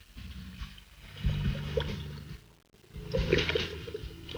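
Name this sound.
water pouring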